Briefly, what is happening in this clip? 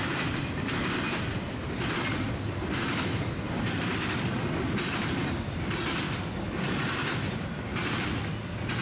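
Double-stack container cars of a CN intermodal freight train rolling past.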